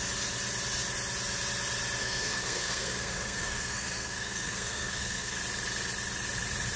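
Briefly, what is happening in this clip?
Gravity-feed Harder & Steenbeck airbrush spraying primer: a steady hiss of compressed air, surging briefly a few times as the trigger is worked.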